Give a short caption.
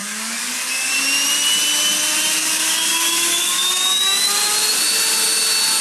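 Changesun 70 mm ten-blade electric ducted fan, driven by a 3000 kV outrunner, run up on the bench.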